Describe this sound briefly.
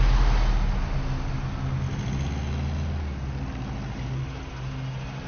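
Car engine running.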